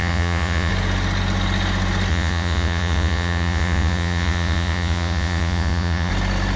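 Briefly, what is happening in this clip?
Massey Ferguson GC1723E compact tractor's three-cylinder diesel engine running steadily, heard close from the operator's seat.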